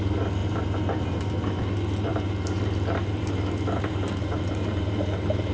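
Electric sugarcane press running with a steady low hum while a cane stalk is fed through its rollers, the crushing giving irregular cracks and clicks. Juice trickles from its tap into a glass.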